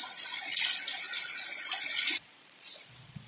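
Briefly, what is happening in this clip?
Running water of a rocky stream, a steady rush that slowly grows fainter, with scattered light clicks.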